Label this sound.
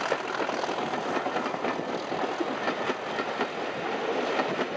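diesel train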